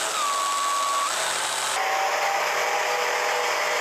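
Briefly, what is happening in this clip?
Cordless drill running into the steel frame rail of a 1972 Chevrolet C10 pickup.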